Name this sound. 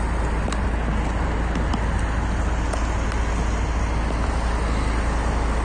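high heels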